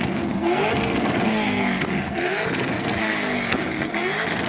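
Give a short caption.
Car engine revved over and over.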